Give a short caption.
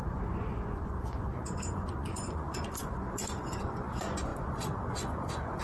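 Light metallic clicks and ticks of a mechanical disc brake caliper and hex key being handled while the caliper is fitted and bolted to a bicycle frame.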